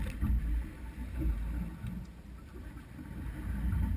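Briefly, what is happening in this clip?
Low, uneven rumble of wind and water against a small drifting boat, with a few faint clicks.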